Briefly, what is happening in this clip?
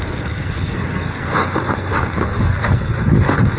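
Steady outdoor noise with scattered small crunches and rustles, like handling on snow and ice.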